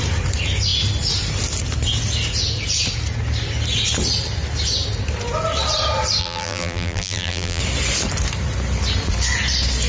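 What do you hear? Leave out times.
Small birds chirping and tweeting in short, repeated calls, over a steady low rumble on the microphone.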